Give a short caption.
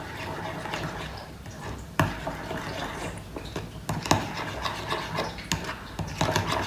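A teaspoon stirring a thick mayonnaise-based sauce in a small bowl, scraping round the bowl with irregular light clicks of the spoon against its side.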